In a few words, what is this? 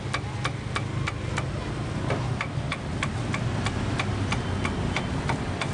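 cleaver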